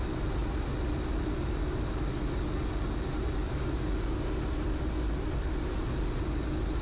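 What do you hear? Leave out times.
Steady cabin noise of a Boeing 757-200 in cruise, heard inside the cabin: the rush of air past the fuselage and the hum of its Rolls-Royce RB211-535E4 engines, unchanging throughout, with a faint thin whine on top.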